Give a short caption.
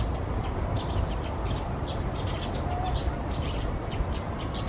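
Small songbirds chirping and twittering in many short, high calls throughout, over a steady low rumble.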